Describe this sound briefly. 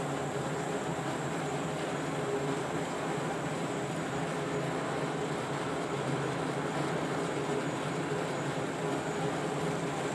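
Large industrial electric motor and the machine it drives running steadily, a loud constant hum with several steady tones.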